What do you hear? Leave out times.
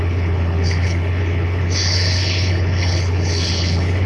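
Excavator diesel engine running steadily, heard from inside the cab.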